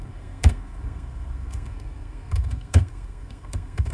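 Computer keyboard keys being typed: a few irregular, scattered clicks, the sharpest about two-thirds of a second and three seconds in, over a low steady hum.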